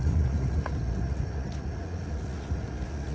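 Car cabin noise while driving: a steady low rumble of engine and road, slowly getting quieter, with one faint click about half a second in.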